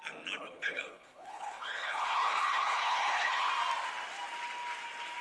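Audience applauding and cheering, with shouting voices among the clapping. It swells about a second in and fades toward the end.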